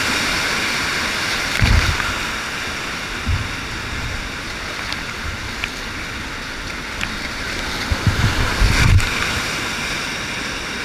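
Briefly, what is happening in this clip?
Whitewater rapids rushing steadily around a kayak running them, with water splashing over the camera microphone.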